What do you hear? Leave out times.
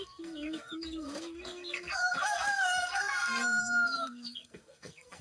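Backyard chickens calling.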